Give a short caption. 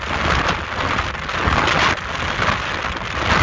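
Speedboat running at high speed.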